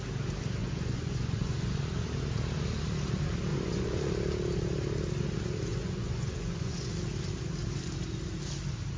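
A motor engine running steadily, with a low hum that grows louder around the middle and then eases off.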